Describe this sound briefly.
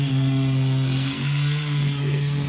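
Small engine of a motorised grass cutter running steadily, its pitch dipping briefly a few times.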